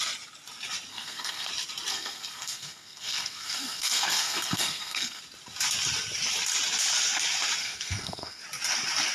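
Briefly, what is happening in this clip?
A small open fire of dry leaves and twigs crackling and snapping, with rustling as dry leaves are handled and piled on; the snaps come in irregular spurts.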